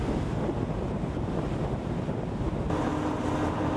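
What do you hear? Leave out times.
Wind buffeting the microphone over sea noise.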